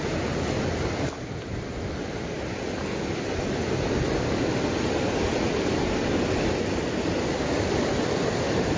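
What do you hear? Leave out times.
Fast, muddy river rushing through rapids.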